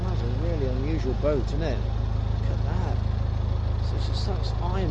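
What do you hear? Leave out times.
Narrowboat's engine running steadily under way: a loud, even low drone, broken by a few sudden short gaps.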